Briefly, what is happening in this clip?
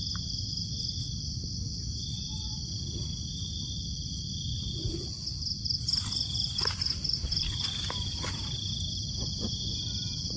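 Chorus of crickets and other insects.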